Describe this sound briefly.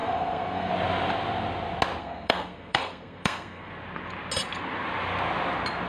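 Sharp metal-on-metal knocks of screwdrivers working a scooter's CVT secondary pulley loose.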